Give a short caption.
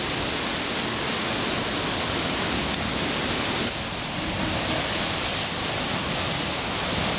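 Seawater surging and churning white against the rock walls of a deep landlocked sea hole, a steady rushing wash of surf.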